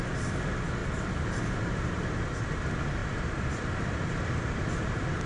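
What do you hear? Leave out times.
Inside the cabin of a 2019 Range Rover Sport SDV6 (3.0-litre V6 diesel) at motorway speed, about 200 km/h: a steady, deep rumble of tyre and wind noise with engine drone, unchanging throughout.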